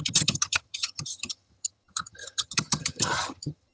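Typing on a computer keyboard: quick, irregular runs of faint keystrokes, with a short lull about two seconds in.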